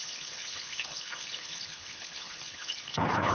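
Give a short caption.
Sliced onions dropped into hot cooking oil in a frying pan.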